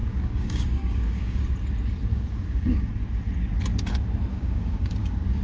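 Steady low rumble inside a car's cabin, with a few short clicks and rustles from a foil-wrapped cheeseburger being handled and bitten into.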